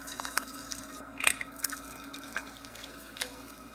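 Eggs being cracked and dropped into a hot buttered stainless steel frying pan: sharp shell cracks at the start and again about one and a half seconds in, with small scattered ticks and crackles from the frying butter over a faint steady hum.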